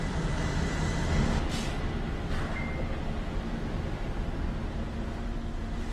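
Road-train truck's diesel engine idling steadily, heard inside the cab, with a short hiss about one and a half seconds in.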